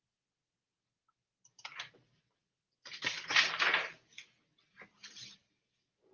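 Paper rustling as a page of a hardcover picture book is turned and the book is handled, in three short bursts, the longest and loudest about three seconds in.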